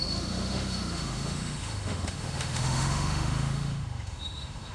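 A motor vehicle's engine running close by, its pitch wavering, loudest about three seconds in and then fading away.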